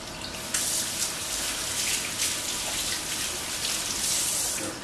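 Kitchen faucet turned on about a second in, water running into a stainless steel sink as batter is rinsed off hands, then shut off near the end.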